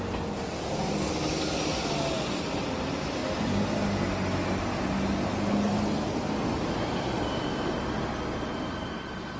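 A JR Shikoku 1500 series diesel railcar running slowly into a station: its diesel engine runs steadily, strengthening about midway, with wheel and rail noise. A thin high squeal comes in near the end as it nears the platform.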